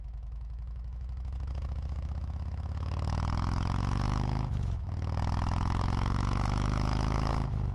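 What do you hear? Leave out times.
Harley-Davidson Street Glide Special's Milwaukee-Eight V-twin through an aftermarket Rinehart exhaust, pulling away and accelerating through three quick upshifts, the note dipping briefly at each shift.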